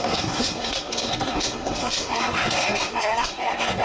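Dog claws clicking and scuffling on a hardwood floor as the dog moves about, with a short dog vocal sound in the second half.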